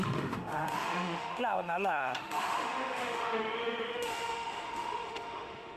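People's voices talking and calling out in a large, echoing sports hall, with a loud pitched call about one and a half seconds in.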